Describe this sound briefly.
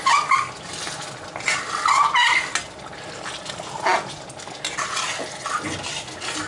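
Metal spatula stirring and scraping pieces of boiled mutton liver through oily masala in a steel kadai, bhunao-style frying on low heat.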